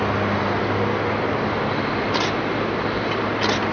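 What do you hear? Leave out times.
The diesel engine and hydraulics of a Terex tracked hydraulic excavator run steadily as its sorting grab tears at timber roof beams. Short sharp cracks and knocks of breaking wood and falling debris come now and then, about seven in all.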